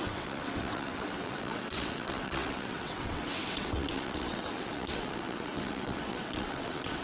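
Chalk on a blackboard as words and numbers are written: irregular sharp taps and short scratches over a steady background hiss.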